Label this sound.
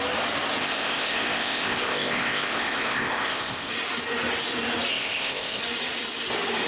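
freight train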